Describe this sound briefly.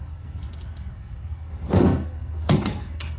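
Knocks and clatter of metal tools working a tire off a hand truck wheel rim to get at the inner tube.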